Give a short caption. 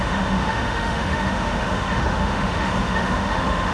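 The V16 diesel engine of a Ludmilla class 230 diesel locomotive (a Kolomna 5D49), just started and running up to a steady idle.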